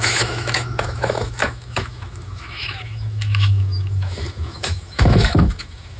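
Small paper pieces handled with light rustles and clicks, and a hand-held hole-punch pliers worked on a paper label, with one loud dull thump a little after five seconds in.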